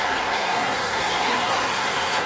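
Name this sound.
hair dryer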